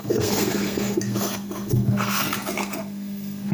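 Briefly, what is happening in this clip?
Plastic spools of fishing line handled on a wooden table: faint rustling and light taps.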